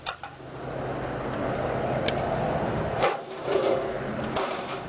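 Computer parts thrown down onto a concrete slab: several hard clattering impacts, the loudest a little past three seconds in, over a steady background rush.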